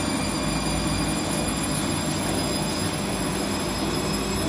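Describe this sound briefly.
Siemens front-loading washing machine running mid-cycle: a steady mechanical hum and rumble with a constant tone.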